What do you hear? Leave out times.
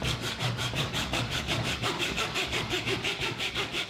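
Hand meat saw (bow-frame butcher's saw) cutting through the vertebrae of a pork loin, in fast, even back-and-forth strokes: the blade working through bone, chining the spine off the rack.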